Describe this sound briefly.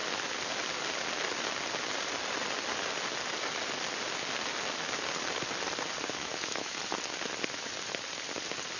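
Heavy rain pouring steadily onto a flooded road and standing water, a dense, even hiss of splashing drops.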